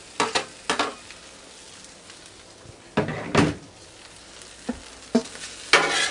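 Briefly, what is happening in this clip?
Chicken fried rice frying on a Blackstone flat-top griddle: a steady sizzle, broken by frequent irregular taps and scrapes as the rice, chicken, peas and carrots are stirred and turned on the hot steel cooktop.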